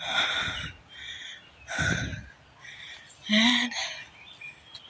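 A hiker's heavy breathing right at the phone's microphone: a few loud, rough puffs of breath, the two strongest about a second and a half apart.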